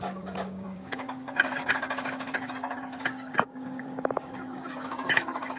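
A steady mechanical hum that steps up in pitch about a second in, under irregular light clicks and taps of heavy metal parts being handled, with one sharper knock a little past the middle.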